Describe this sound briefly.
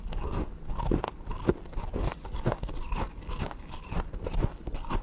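A person biting and chewing mouthfuls of dry freezer frost.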